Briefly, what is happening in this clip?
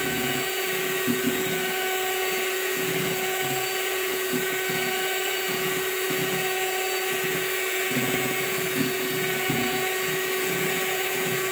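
Electric hand mixer running with a steady motor whine, its beaters whipping egg whites and sugar into meringue in a plastic bowl. The meringue is nearly at stiff peaks.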